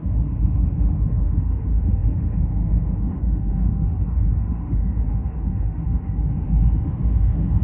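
Airliner cabin noise on the approach to landing: a steady low rumble of engines and rushing airflow.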